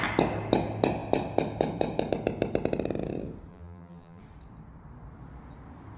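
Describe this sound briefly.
A bowling ball dropped from a ladder strikes an insole on a cinder block.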